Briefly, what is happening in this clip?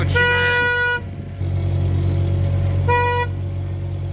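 Site dumper's diesel engine running steadily while a horn is sounded.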